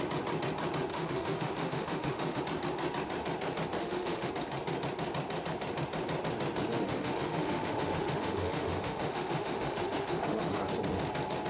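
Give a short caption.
CNY computerized embroidery machine stitching a test design after servicing: a fast, steady needle rhythm at an even level.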